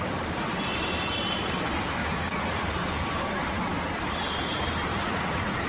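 Boiled eggs frying in a little oil in a pan, a steady sizzle, with a single light click about two and a half seconds in.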